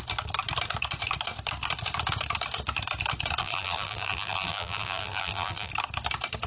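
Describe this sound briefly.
Typing sound test on a Machenike KT68 Pro, a plastic-cased 65% mechanical keyboard with factory-lubed North Pole Yellow linear switches, translucent OSA-profile keycaps and stock plate-mounted stabilizers.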